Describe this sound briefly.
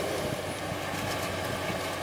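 John Deere 6930 tractor's six-cylinder diesel engine running steadily under load while pulling a seed drill through the soil.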